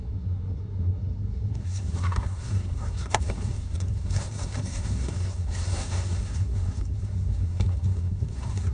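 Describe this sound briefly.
Paper and plastic sheets rustling and crinkling as they are handled.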